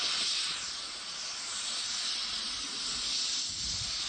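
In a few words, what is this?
tank car leak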